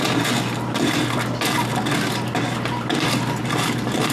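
Aquarium running: a steady low hum with irregular light clicks and ticks, a few a second.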